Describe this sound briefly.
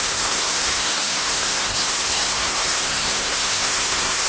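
Steady rain falling: an even hiss with no separate drops standing out, most of it high in pitch.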